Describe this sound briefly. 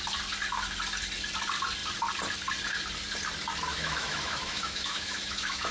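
Aquarium water trickling and splashing steadily with small irregular drips and bubbles, over a low steady hum.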